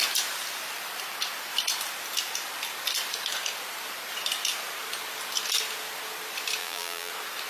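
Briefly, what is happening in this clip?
Small clicks and taps of a die-cast toy bus being picked up from a cardboard box and handled in the fingers.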